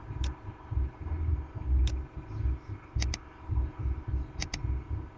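Computer mouse clicks, several in quick pairs like double-clicks, over an irregular low throbbing rumble.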